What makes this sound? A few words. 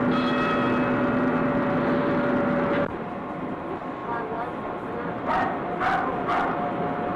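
steam whistle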